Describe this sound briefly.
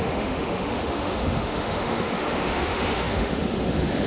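Rough sea surf breaking and washing up onto a sandy beach, a continuous rush that swells and ebbs as each wave comes in.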